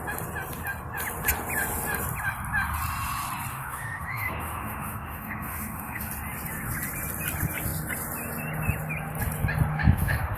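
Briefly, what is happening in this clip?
Domestic tom turkey displaying, gobbling several times in short rapid rattling runs.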